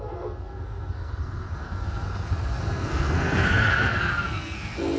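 Amtrak passenger train with an electric locomotive passing at speed. A short horn blast at the start, then the rush of wheels on rail building to a peak about four seconds in, then the horn again, lower in pitch, near the end.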